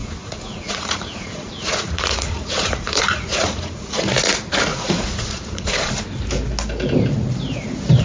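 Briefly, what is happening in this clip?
Hands squishing, pressing and stretching a soft cloud-cream clay slime, giving irregular sticky pops and crackles.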